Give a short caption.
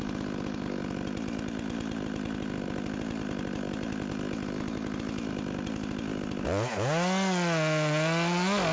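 Two-stroke chainsaw idling.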